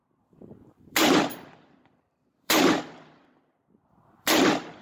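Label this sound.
rifle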